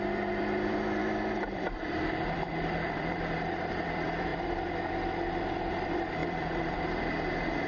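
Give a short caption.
Locost Lotus Seven-replica race car's engine at racing revs, heard from the open cockpit: the note climbs under throttle and falls off.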